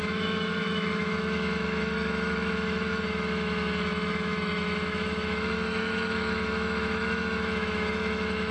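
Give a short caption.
Multicopter's electric motors and propellers whining steadily while hovering, heard from the camera on the aircraft itself.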